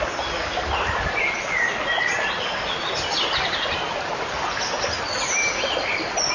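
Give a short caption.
Several birds chirping and singing on and off over a soft, steady background hiss of outdoor ambience.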